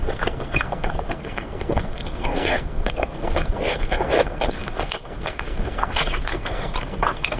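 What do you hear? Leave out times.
Close-miked eating sounds: steady chewing with many quick wet mouth clicks and crunches, and a metal spoon scraping a glass bowl.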